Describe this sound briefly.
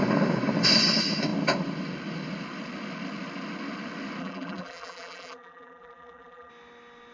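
Simulated truck diesel engine idling, played by the model truck's Das Mikro TBS Mini sound module through its small speakers.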